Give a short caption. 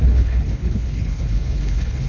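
Steady low engine rumble with a constant hum, like an idling motor running nearby.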